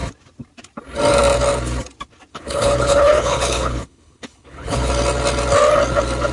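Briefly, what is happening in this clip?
A wood lathe runs with a steady motor hum while a turning tool scrapes and cuts a spinning epoxy-and-acrylic duck call blank to shape. The sound cuts out abruptly several times.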